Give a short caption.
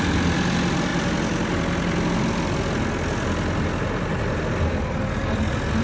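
Massey Ferguson 65 tractor engine running steadily, its pitch drifting up and down a little.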